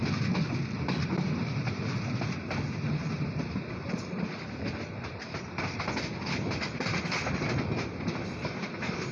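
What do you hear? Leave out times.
Passenger train running along the track, heard from the open doorway of a moving coach: a steady rumble and rush with the wheels clattering over the rail joints.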